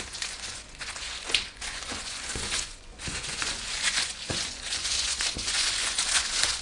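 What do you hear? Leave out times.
Plastic cling film crinkling and rustling as it is wrapped tightly around a pork tenderloin in kitchen paper.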